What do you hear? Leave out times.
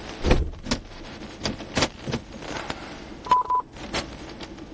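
Scattered clicks and knocks of handling close to the microphone.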